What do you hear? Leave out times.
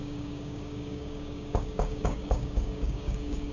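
Steady hum of bakery machinery.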